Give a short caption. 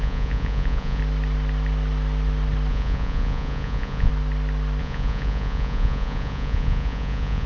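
Steady electrical mains hum on the recording, made of several low tones held throughout over faint hiss.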